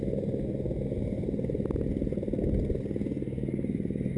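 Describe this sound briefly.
Wind buffeting the microphone of a handheld action camera: a loud, uneven low rumble, with knocks from the camera being handled.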